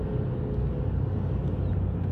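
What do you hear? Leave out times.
A motorboat's engine running past on the river.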